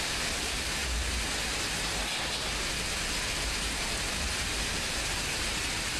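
Steady hiss with a low rumble underneath: the recording's constant background noise, with no other sound standing out.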